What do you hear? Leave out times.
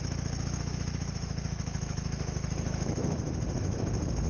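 Ural sidecar motorcycle's flat-twin engine running while riding.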